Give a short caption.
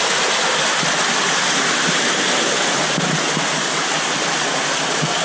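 Water from a small cascade rushing and splashing over rocks as a steady noise.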